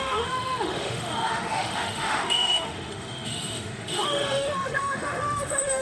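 Crowd of marching women protesters chanting slogans, with long shouted calls that fall away at their ends.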